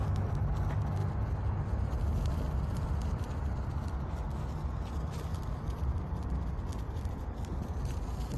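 Burning circuit board of an old TV cable converter box crackling softly: faint scattered ticks over a low rumble, fading gradually.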